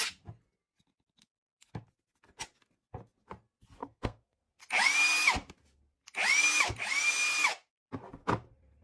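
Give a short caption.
Bauer 20V brushless impact wrench spinning free with no load in a series of trigger pulls.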